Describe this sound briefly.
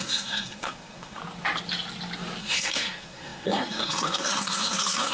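White rum poured from a bottle through a measured pour spout onto ice in a stainless steel cocktail shaker. There are a few faint clicks.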